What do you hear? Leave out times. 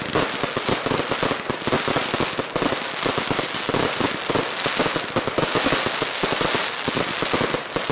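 Fireworks finale barrage: rapid, overlapping bangs and crackling from many shells and multi-shot cakes bursting at once, with no let-up.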